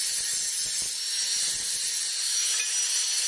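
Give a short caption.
Electric angle grinder running under load, grinding a small metal part: a steady high motor whine over harsh grinding noise.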